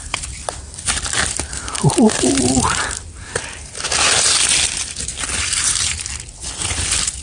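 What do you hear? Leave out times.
Gloved hand scraping and pulling at loose soil and fine roots around a buried stone ginger beer bottle: irregular crumbling and crunching scrapes.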